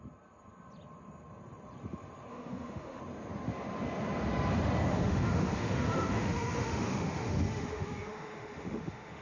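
A Great Western Railway train running past the platform. Its rumble and wheel noise build up steadily, are loudest from about four and a half to seven and a half seconds in, then die away.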